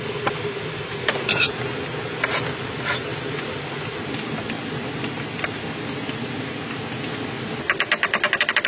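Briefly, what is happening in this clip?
Cleaver cutting avocado on a wooden cutting board.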